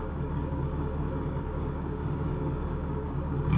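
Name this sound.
car exhaust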